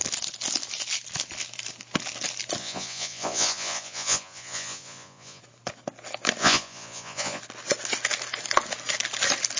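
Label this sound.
wrapper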